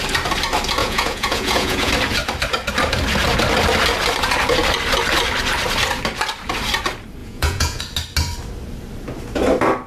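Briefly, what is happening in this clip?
Wire whisk beating a milk mixture in a stainless steel bowl, its wires rapidly scraping and clinking against the metal.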